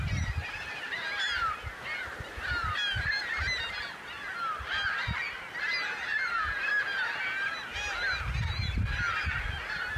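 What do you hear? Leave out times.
A large feeding flock of gulls calling continuously, many overlapping high cries and squeals at once, with intermittent low rumbles underneath.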